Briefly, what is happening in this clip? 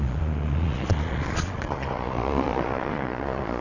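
Road traffic at an intersection: cars passing, their noise swelling and fading several times over a steady low rumble.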